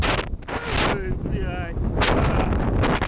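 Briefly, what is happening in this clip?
Wind rushing over an action camera's microphone during a rope-jump freefall and swing: a loud rumbling buffet that comes in repeated gusts, with a few brief pitched cries mixed in.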